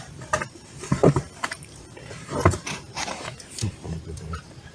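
Wood campfire crackling, with a handful of sharp pops at irregular intervals, the loudest a little over a second in.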